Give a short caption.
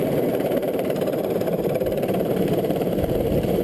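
Light firefighting helicopter hovering low with a water bucket slung beneath, its rotor and turbine running steadily.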